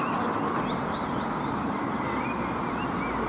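Birds chirping and singing over a steady outdoor background hiss.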